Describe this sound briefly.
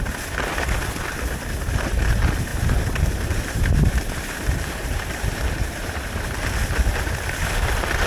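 Wind buffeting an action camera's microphone during a downhill ski run, with low rumbling gusts now and then, over the steady hiss and scrape of skis sliding on groomed snow that swells and fades again and again.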